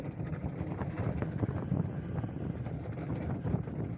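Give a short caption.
Ice skate blades gliding over rough lake ice: a steady low rumble and hiss, with a few sharp ticks and wind on the microphone.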